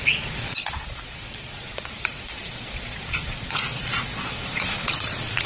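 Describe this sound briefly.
Steel spoons clicking now and then against steel plates.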